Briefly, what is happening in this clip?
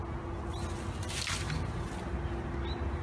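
Long cut bamboo culms being handled and pulled from a bamboo grove.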